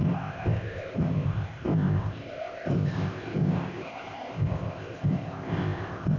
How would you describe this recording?
Leh - Ladak - Inde, Procession sur les hauteurs de la ville, Fostex FR2 + AudioTechnica AT825